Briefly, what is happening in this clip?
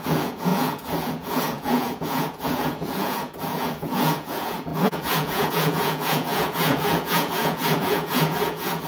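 Hand rip saw ripping a board held upright in a bench vise, in a steady back-and-forth rhythm of strokes.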